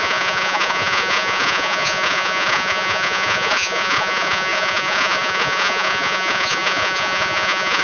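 An engine running steadily and evenly, with a few short faint ticks over it.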